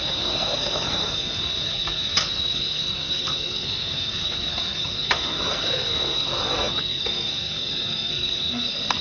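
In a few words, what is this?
skateboard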